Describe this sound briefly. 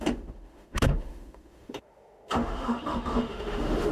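A few sharp clunks.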